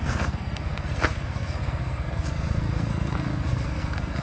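Engine of a gold-mining machine running steadily with a fast low throb, and a few short sharp clicks on top.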